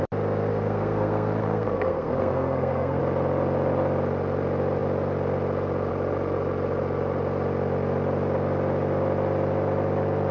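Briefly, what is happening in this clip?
BMW GS motorcycle engine running at a steady road cruise, heard from on the bike with road and wind noise.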